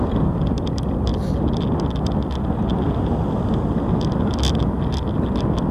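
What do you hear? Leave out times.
Bicycle rolling along a brick-paved cycle path: a steady rumble of tyres on the paving mixed with wind on the microphone, with several short rattles from the bike over bumps in the bricks.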